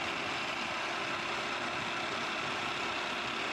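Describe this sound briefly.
Small electric food chopper running steadily, its motor whirring as the blades chop tomato chunks.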